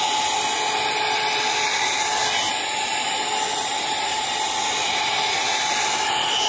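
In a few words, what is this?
hair dryer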